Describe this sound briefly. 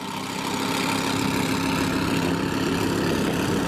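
Car engines running and revving.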